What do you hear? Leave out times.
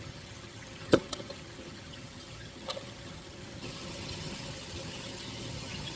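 Steady rain and running water.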